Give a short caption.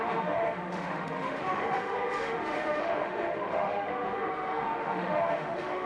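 Change ringing on a heavy ring of church bells, mostly cast by Thomas Rudhall in 1773 with a tenor of about 21 cwt in D, heard from the ringing chamber below the bells. The bells strike one after another in an unbroken stream of changing rows. These bells are known as oddstruck, which makes them hard to strike evenly.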